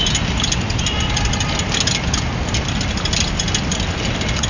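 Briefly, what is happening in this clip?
Yulu rental bike rolling along a park path, heard as a steady low rumble of wind and road noise on the handlebar-level camera microphone, with many light rattling clicks.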